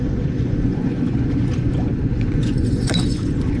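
A steady low rumble, with one sharp knock about three seconds in; a man starts to speak at the very end.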